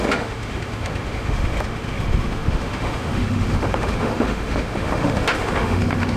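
Toyota Tacoma pickup crawling down a steep rocky drop-off, its engine running low and steady while the tyres crunch over rock. Scattered knocks and scrapes come as the truck strikes the rocks, the loudest about two seconds in.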